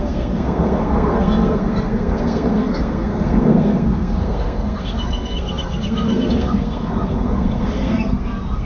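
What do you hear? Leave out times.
Geese honking repeatedly, over a steady low rumble of noise.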